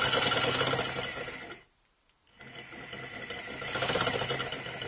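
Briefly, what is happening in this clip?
Electric drill running a 14 mm masonry bit through a ceramic toilet-tank lid, with spray lubricant on the cut, to enlarge the hole.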